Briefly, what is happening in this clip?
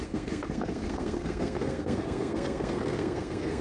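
Wind buffeting the phone's microphone.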